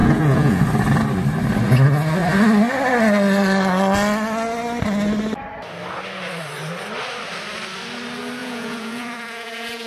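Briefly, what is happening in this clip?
Turbocharged four-cylinder World Rally Car engines at full throttle on gravel stages, in several passes one after another.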